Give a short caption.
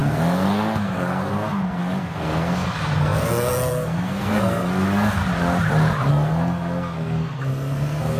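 Car engines revving and accelerating past one after another.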